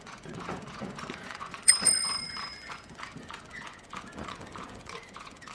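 Busy street sounds with the clip-clop of horse hooves and knocking of wheels. A bicycle bell rings with a quick double strike about two seconds in, and the ring fades over about a second.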